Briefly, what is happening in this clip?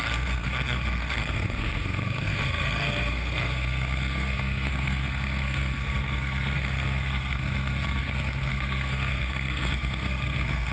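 Small engine of a mini Corvette race car running steadily at speed, heard close from its hood.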